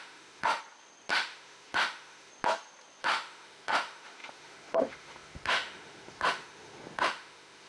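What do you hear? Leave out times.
Repeated wood-on-wood knocks as a square timber post is struck with a hand-held length of wood, driving its tenon down into a mortise in a timber beam.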